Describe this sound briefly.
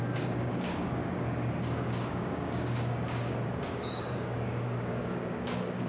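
Richmond hydraulic elevator car descending with a steady hum inside the cab.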